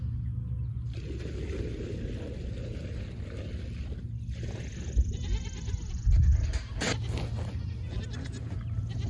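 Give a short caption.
Nigerian Dwarf goats bleating now and then, hungry goats calling for their feed.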